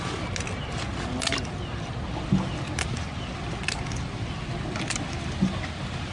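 Kitchen scissors snipping through raw blue crab shell and legs, about seven sharp clicks spaced roughly a second apart, over a steady low rumble in the background.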